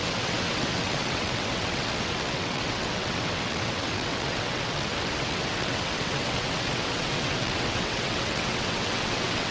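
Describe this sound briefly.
A steady, even hiss of outdoor background noise.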